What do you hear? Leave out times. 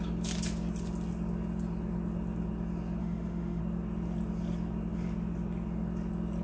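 Biting and chewing on a crisp fried bean taquito, with scattered small crunches over a steady low hum.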